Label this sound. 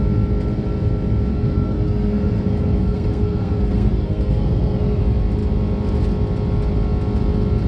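jet engine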